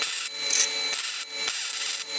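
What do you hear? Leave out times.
MIG welding arc from a 250-amp inverter MIG welder crackling steadily as a bead fills in the open end of a one-inch steel tube, run at lowered voltage with a raised wire feed speed.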